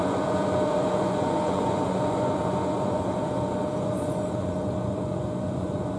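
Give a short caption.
Steady hum of a standing electric train's onboard equipment, with thin steady whines over a low drone.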